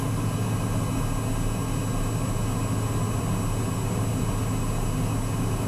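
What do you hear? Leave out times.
Socata TBM 910's Pratt & Whitney PT6A turboprop running steadily at low power, heard inside the cockpit.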